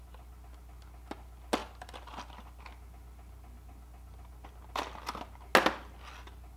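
Plastic bait packaging handled and pried open: scattered clicks and crackles, the loudest a few sharp snaps about one and a half, four and a half and five and a half seconds in, over a steady low hum.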